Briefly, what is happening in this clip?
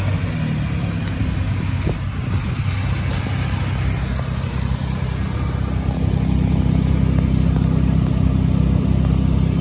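The 2023 Ford Bronco Raptor's 3.0 L twin-turbo EcoBoost V6 cold-starting.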